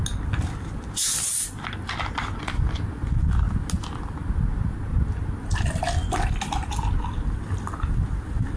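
Cap of a plastic cola bottle twisted open with a short, loud hiss of escaping gas about one and a half seconds in, then cola poured into a glass, fizzing, from about five and a half seconds in.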